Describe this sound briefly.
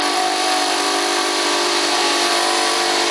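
Homemade disc sander, a 1.6 hp electric lawn mower motor driving a plywood sanding disc, running steadily at full speed. Pine workpieces are pressed against the spinning disc and sanded, adding a sanding hiss over the motor's whine.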